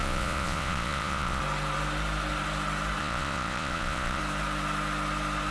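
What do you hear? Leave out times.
A 2015 Kawasaki ZX-14R's 1441 cc inline-four idling steadily just after a start.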